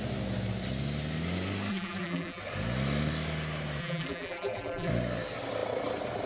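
Off-road 4x4 trial vehicle's engine revving in repeated surges, rising and falling in pitch three or four times as it works through the course.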